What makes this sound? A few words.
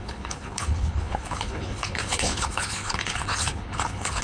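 paper wrapper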